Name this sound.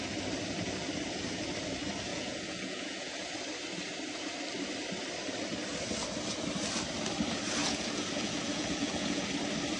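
ambient noise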